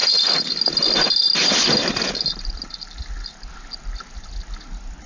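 Spinning reel on an ice-fishing rod being cranked in quick rhythmic turns while a fish is brought up through the hole, stopping about two and a half seconds in. Only faint small sounds follow.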